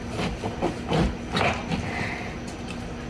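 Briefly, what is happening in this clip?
Kitchen knife cutting into a large, tightly packed head of cabbage: irregular crisp crunches and snaps as the blade splits the leaves.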